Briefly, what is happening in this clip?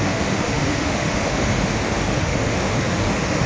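Muddy floodwater rushing in a torrent past concrete channel walls: a steady, dense rushing noise with no breaks.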